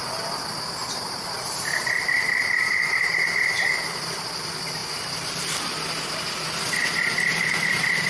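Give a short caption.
Forest insects.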